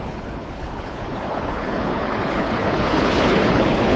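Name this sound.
ocean waves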